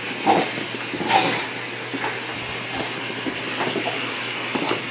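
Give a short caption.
Vacuum cleaner running steadily with a hiss and low hum, while a dog plays with its hose. Scattered knocks and clatters from the hose and nozzle being pounced on and bitten.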